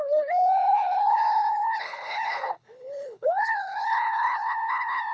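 A young child wailing, two long, high crying wails with a short breath-catching sob between them a little past halfway through.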